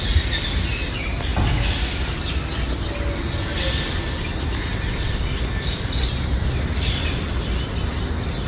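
Background ambience: a hiss that swells and fades, with birds chirping. There is a sharp click about five and a half seconds in.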